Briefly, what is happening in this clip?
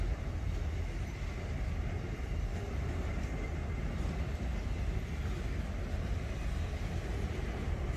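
Freight train of covered hopper wagons rolling past close by: a steady heavy rumble of steel wheels on rail with a faint steady high whine.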